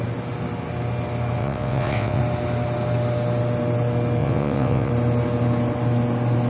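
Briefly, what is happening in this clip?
Beckman J2-21 refrigerated centrifuge running.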